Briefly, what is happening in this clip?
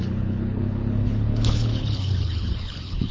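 Spinning reel being cranked to bring in a hooked fish.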